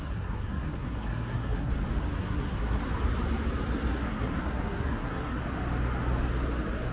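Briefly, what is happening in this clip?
Steady rumble of car traffic on a wide city street, swelling a little as cars pass.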